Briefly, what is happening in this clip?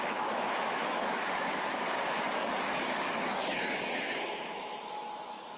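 WAP-5 electric locomotive's whistle horn sounding two long, high-pitched blasts as the Gatimaan Express approaches.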